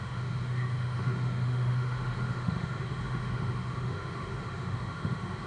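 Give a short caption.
A steady low hum of cars driving slowly through a ferry's enclosed car deck.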